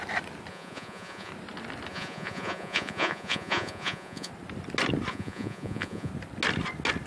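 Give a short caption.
Irregular plastic clicks, taps and rattles from a Maisto Tech Baja Beast toy-grade RC buggy being handled and turned over in the hands.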